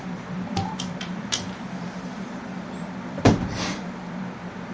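A few light clicks, then one louder knock about three and a half seconds in, from dice and chips being handled on a craps table, over a steady low hum.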